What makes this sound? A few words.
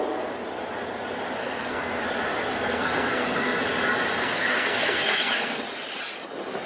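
train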